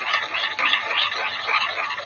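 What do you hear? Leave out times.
Metal spoon stirring a wet egg-and-seasoning mixture in a ceramic bowl, a steady run of quick clinks and scrapes against the bowl.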